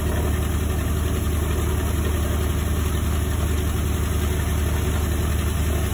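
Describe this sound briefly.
Wright R-2600 Cyclone twin-row radial engine of a B-25 Mitchell running at idle on its first run after a complete overhaul, heard from inside the cockpit.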